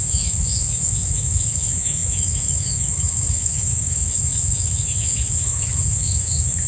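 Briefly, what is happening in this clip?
Steady high-pitched insect trill, such as crickets, running without a break, over a low rumble, with faint bird chirps scattered through.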